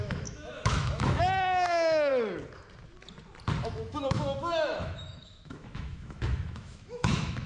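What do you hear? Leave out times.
Indoor volleyball rally sounds in a large gym: repeated sharp slaps of the ball being hit and striking the floor, mixed with players' shouted calls.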